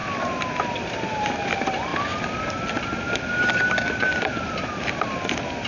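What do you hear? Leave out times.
A siren wailing, its pitch sliding slowly down.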